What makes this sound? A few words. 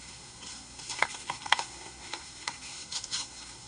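paint dauber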